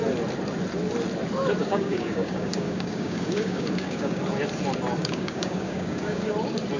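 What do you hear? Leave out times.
Indistinct chatter of passengers' voices inside a ferry's cabin over the steady low hum of the ship's engines.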